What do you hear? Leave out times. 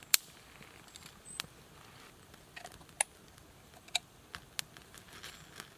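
Small twig campfire catching from match-lit pine-resin tinder.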